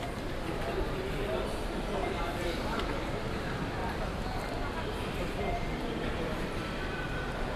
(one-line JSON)
{"title": "dubai, airport, duty free zone", "date": "2011-02-14 14:14:00", "description": "walking inside the airports duty free zone - beeps of the cash machines, people passing by and talking in different languages, an anouncement\ninternational soundmap - social ambiences and topographic field recordings", "latitude": "25.26", "longitude": "55.37", "altitude": "3", "timezone": "Asia/Dubai"}